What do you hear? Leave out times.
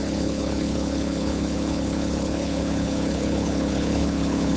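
Small petrol engine of a walk-behind motor hoe (rotary tiller) running steadily while its tines churn the soil.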